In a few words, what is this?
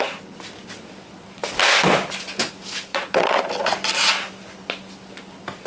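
hockey slap shot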